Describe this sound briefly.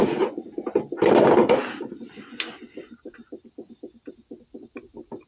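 Hands and a small hand tool working on an oil burner's nozzle and electrode assembly. Two loud scraping, rustling bursts.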